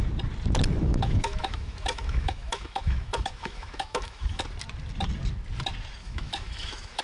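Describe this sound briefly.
Adzes chopping into green-wood logs to hollow out bowl blanks.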